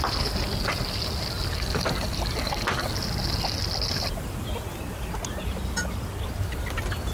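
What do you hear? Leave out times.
Outdoor ambience with birds calling.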